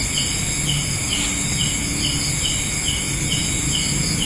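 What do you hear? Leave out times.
Night insects.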